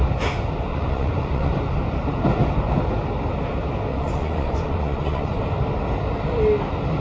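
Steady running noise inside the cabin of a JR Hokkaido 721 series electric train travelling at speed: a low rumble of wheels and running gear, with a couple of short knocks, about half a second and two and a half seconds in.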